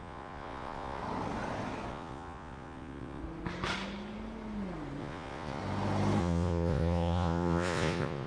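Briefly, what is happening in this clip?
Several different performance cars accelerating hard and driving past, one after another.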